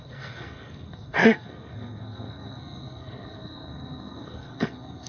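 Crickets trilling steadily at night, with a short louder sound about one and a half seconds in and a faint click near the end.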